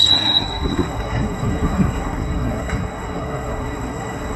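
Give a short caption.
Freight train tank cars rolling past on steel wheels.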